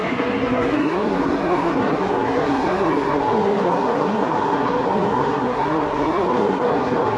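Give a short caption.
Kaabo Wolf King GT electric scooter on the move: a steady rush of wind and tyre noise.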